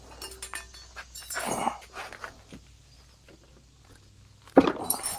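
Metal tools and engine parts clinking and clanking as they are handled, with a louder sharp clank about four and a half seconds in.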